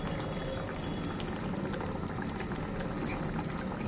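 Curry gravy with lentil fritters and potatoes simmering in a kadai: a steady bubbling with small pops.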